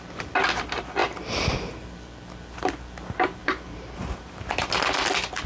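A deck of tarot cards being shuffled by hand: short scattered bursts of card snaps and flicks, with the longest, densest run about a second before the end.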